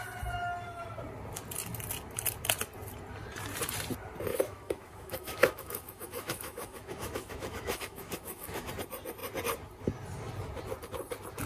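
Metal spoon scraping the black top coat of paint off the upper of a Nike Air Force 1 Para-Noise, in quick, irregular scratchy strokes, with a sharp click about five and a half seconds in. The black layer is made to be scraped away, so that the coloured design beneath shows through.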